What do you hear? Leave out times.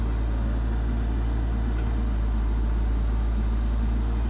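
Diesel engine of a grapple loader truck running steadily as a low, unbroken rumble while its knuckle-boom grapple works.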